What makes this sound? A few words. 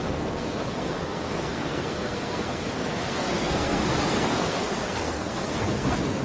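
ocean waves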